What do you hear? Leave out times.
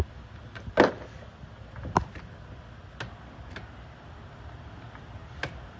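Scattered light clicks and taps, several of them at uneven intervals.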